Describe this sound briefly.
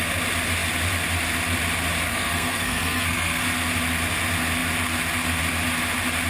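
Piston engine and propeller of a single-engine high-wing light aircraft droning steadily in flight, with heavy wind rush over a microphone mounted outside on the wing.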